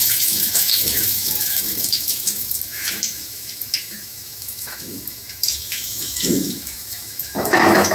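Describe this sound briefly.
Bay leaves and cinnamon sticks sizzling in hot oil in an iron karahi.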